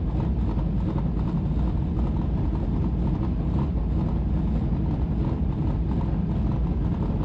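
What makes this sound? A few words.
race car engine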